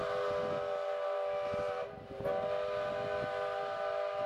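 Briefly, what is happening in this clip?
Steam locomotive whistle blowing a chord of several steady tones at once.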